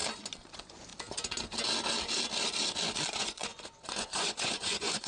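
Blue bow-frame hand saw cutting through a bamboo rod of a beehive frame, in quick back-and-forth rasping strokes. The strokes ease off briefly about half a second in, then run in a steady rhythm of a few strokes a second until they stop near the end.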